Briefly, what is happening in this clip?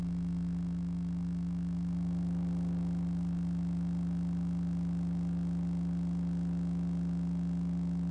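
Electromagnetic fields made audible through induction headphones, here by a large video display screen: a steady electrical hum with a strong low tone and several overtones, starting abruptly.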